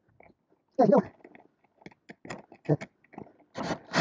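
A man's short wordless vocal sounds and scattered small clicks from handling a cordless drill and screws, before the drill runs.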